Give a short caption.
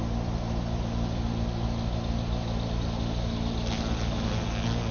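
Honeybee buzzing as a steady, low drone.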